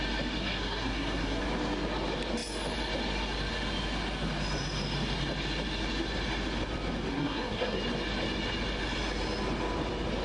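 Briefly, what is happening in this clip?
Class 390 Pendolino electric train pulling out past the platform.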